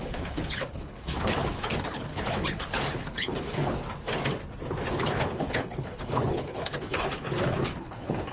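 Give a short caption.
Scrap metal being wrestled off a pickup's load: a sheet-steel car panel and tangled wire frames scraping, clanking and knocking against each other and the truck, in a steady run of irregular knocks and scrapes.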